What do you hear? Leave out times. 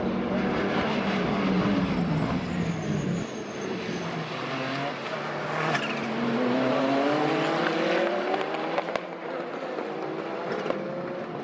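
Racing engines, the Peugeot 9X8's 2.6-litre twin-turbo V6 among them, passing at speed in several passes.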